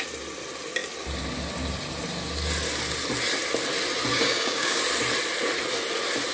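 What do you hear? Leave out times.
Ground masala paste frying in hot oil with onions in a pressure cooker pot, sizzling while it is stirred, the utensil clicking and scraping against the pot many times.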